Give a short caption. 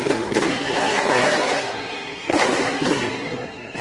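Neighbourhood fireworks and firecrackers going off without a break: overlapping bangs and crackling that keep rising and falling in loudness.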